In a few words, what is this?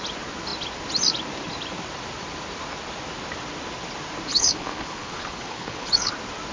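yellow wagtail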